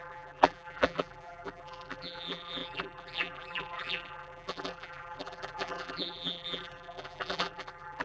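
A leather football thudding as a boy kicks it about, a few sharp thumps in the first second and more scattered after. Birds chirp in the background, twice in short runs.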